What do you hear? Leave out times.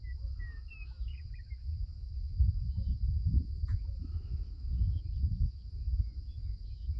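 Steady, high-pitched drone of an evening insect chorus, with a fluctuating low rumble and short chirps scattered throughout.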